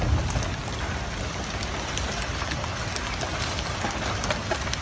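Light rain falling, with scattered drops ticking, over a steady low rumble.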